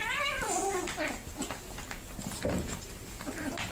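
A kitten's drawn-out meow, about a second long and falling in pitch, during rough play-fighting. It is followed by a few short soft knocks from the scuffle.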